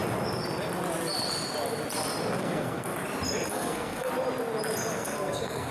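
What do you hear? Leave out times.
Table tennis balls clicking off bats and tables: many short, high pings scattered throughout from rallies around the hall, over a steady murmur of voices.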